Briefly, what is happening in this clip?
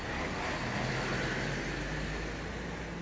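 Road traffic: cars passing close by on a street.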